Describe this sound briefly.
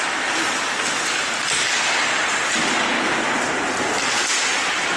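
Ice hockey play in an indoor rink: skates scraping the ice and sticks, puck and boards clacking and knocking in quick irregular hits, with voices of players and spectators calling out at times.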